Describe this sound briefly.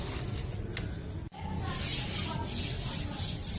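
Bubble wrap and packaging rustling and rubbing as they are handled, with a few faint clicks.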